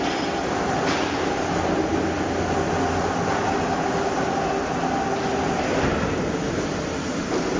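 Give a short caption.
A CNC pipe plasma cutting machine running, with a steel pipe turning on its roller supports.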